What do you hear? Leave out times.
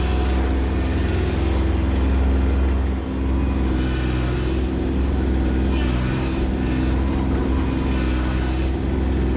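Kubota B2601 compact tractor's three-cylinder diesel engine running steadily under load while its front loader digs and pushes soil.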